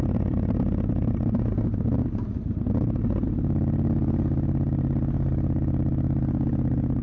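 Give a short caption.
Triumph Scrambler 1200 XC's 1200 cc parallel-twin engine running under way, with a few short dips as the throttle is eased off.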